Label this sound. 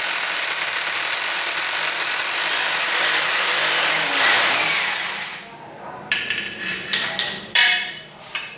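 power drill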